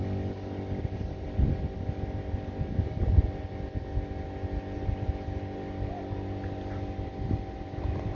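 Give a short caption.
A steady low machine drone with many even overtones, unchanging in pitch. Wind buffets the microphone in gusts in the later part.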